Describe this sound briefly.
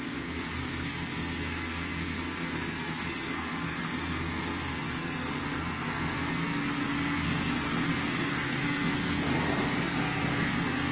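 Large Jacobsen mower's engine running steadily while mowing, growing gradually louder.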